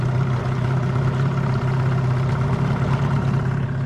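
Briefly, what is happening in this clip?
Small boat outboard motor running steadily with an even hum.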